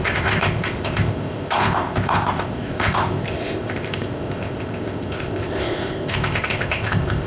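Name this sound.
keyboard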